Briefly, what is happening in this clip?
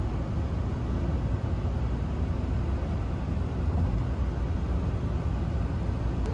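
Road noise heard inside a car cruising on an expressway.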